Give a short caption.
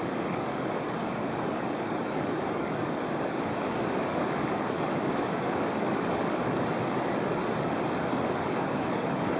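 A river in full flood after heavy rain, its fast brown water churning over rapids and a weir-like waterfall.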